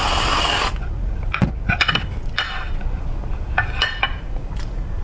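Aerosol whipped-cream can hissing as cream is sprayed into a glass bowl, cutting off about half a second in. Then a series of light clicks and scrapes against the glass bowl as the cream is scooped.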